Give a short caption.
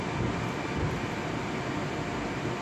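Interior noise of an 81-765.2 'Moskva' metro car arriving at a station: steady rolling and running noise that eases slowly.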